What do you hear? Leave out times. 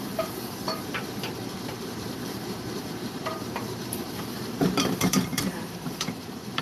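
Vegetables sizzling in a hot wok as a wooden spatula stirs and scrapes them, with scattered clicks of the spatula against the pan.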